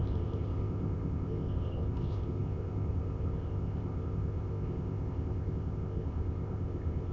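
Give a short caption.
Volvo ALX400 double-decker bus cruising at speed, heard from inside on the upper deck: a steady low rumble of engine and road noise with a faint steady whine on top.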